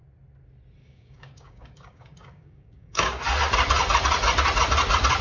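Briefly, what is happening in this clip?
A few faint clicks.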